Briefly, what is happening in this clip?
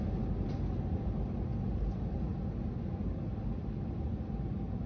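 Steady rumble inside the cabin of an Airbus A320neo airliner.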